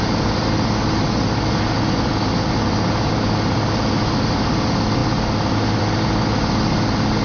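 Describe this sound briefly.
Single-engine light aircraft's piston engine and propeller running steadily at a constant pitch, heard from inside the cockpit.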